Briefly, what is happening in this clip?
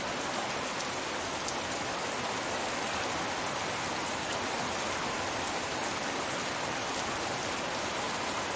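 Heavy, torrential rain falling steadily, a dense even hiss with fine scattered drop impacts.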